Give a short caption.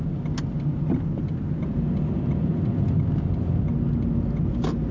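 Car driving on town roads, heard from inside the cabin: a steady low rumble of engine and road noise.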